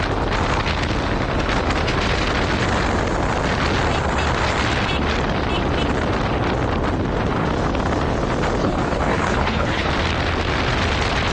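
Steady wind rumble over the microphone while riding a motorcycle, with the bike's engine and tyre noise underneath.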